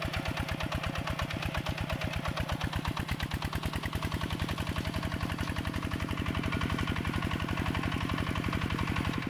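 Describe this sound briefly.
Small tractor's single-cylinder diesel engine chugging steadily under load while plowing a muddy field.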